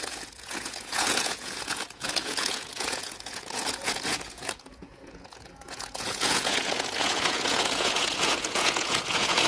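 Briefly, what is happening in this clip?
Plastic biscuit packet crinkling as it is handled and emptied.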